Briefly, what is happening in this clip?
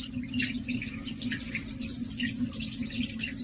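Potter's wheel running with a faint steady hum, while a wooden pottery tool cuts ripple designs into the wet clay of the spinning pot, giving scattered faint wet ticks and clicks.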